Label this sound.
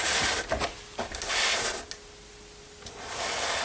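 handling noise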